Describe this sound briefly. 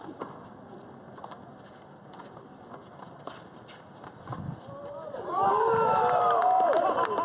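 Voices of handball players and onlookers calling out on an outdoor court.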